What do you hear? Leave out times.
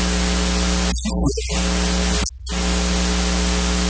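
Steady electrical mains hum with static hiss, cut by several brief dropouts in which only faint snatches of a man's voice come through. This is an audio fault in which the preacher's speech is almost entirely lost.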